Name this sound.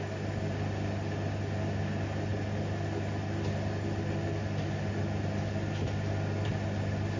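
washing machine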